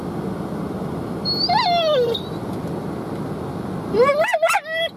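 A dog whining in high, sliding whimpers: one falling whine about two seconds in, then a quick run of rising and falling whines near the end, over a steady background noise.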